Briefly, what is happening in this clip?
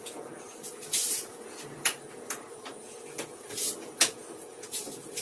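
Cloth wiping the knob panel and oven door of a gas stove: faint, irregular rubbing strokes.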